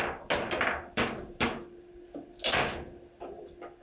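Table football in play: a rapid, irregular run of about nine sharp knocks and clacks as the ball is struck by the plastic figures and bangs off the table, each hit with a short ring after it.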